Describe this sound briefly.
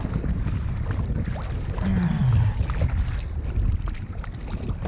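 Wind buffeting the microphone over water slapping around a kayak, with splashes from a hooked conger eel thrashing at the surface beside the hull.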